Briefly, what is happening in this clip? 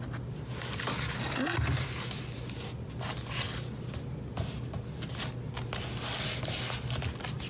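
Paper rustling as the pages of a handmade altered book are turned and paper and lace pieces are handled and pressed down. There are several short rustles.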